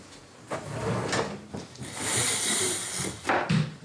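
Someone moving about a bedroom, with soft rustling, then a hiss lasting about a second from two seconds in. Two sharp knocks follow near the end, a drawer or cupboard door banging shut.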